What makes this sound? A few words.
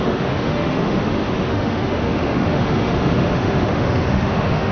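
jet airliner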